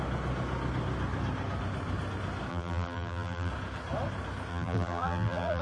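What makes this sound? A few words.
tractor engine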